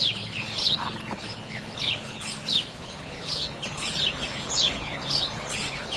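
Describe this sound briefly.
Several common starlings on overhead wires calling together.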